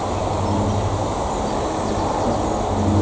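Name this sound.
flying insect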